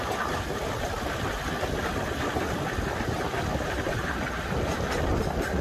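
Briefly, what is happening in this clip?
Diesel multiple unit's diesel engine running steadily.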